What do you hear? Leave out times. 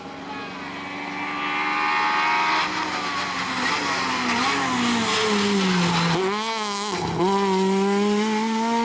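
Opel Adam rally car's engine at full throttle, growing louder as the car approaches.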